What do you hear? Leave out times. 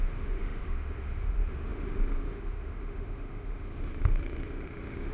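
Kawasaki KLR 650's single-cylinder four-stroke engine running as the motorcycle cruises along a dirt road, heard from the bike. The engine note wavers a little over a steady, heavy low rumble.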